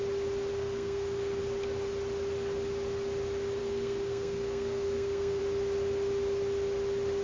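Steady single-pitched test tone from a Marconi 201A tube radio's speaker: the signal generator's tone-modulated 455 kHz IF signal coming through the set while the last IF transformer trimmer is peaked for maximum output.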